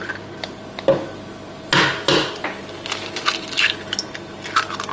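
A raw egg cracked and dropped into a glass bowl: a few sharp clicks and knocks, the loudest two close together about two seconds in, then a soft wet plop as the egg slides in.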